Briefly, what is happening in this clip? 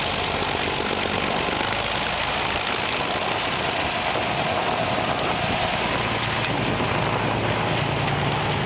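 Seppi forestry mulcher on a Fendt 936 tractor working at full depth, its rotor grinding soil, stumps and brush into the ground. It makes a loud, steady grinding rush over the tractor engine running under heavy load.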